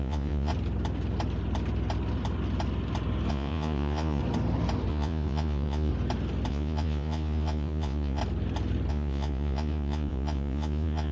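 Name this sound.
turn signal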